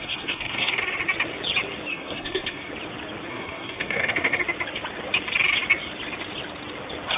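High-pitched chirping and twittering animal calls in short bursts. They include a fast trill of repeated notes about four seconds in and a louder flurry of chirps just after six seconds.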